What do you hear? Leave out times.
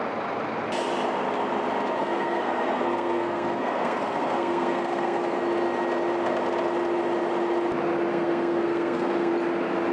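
Heavy diesel trucks' engines running at a standstill, a dense steady mechanical noise.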